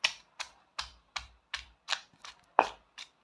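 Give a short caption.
Stone pestle pounding whole shallots, garlic, chilies, ginger and candlenuts in a black stone mortar (ulekan and cobek), the first blows of grinding a spice paste.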